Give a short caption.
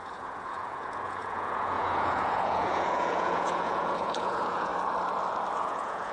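Tyre and wind rush of a bicycle riding along a gravel road shoulder.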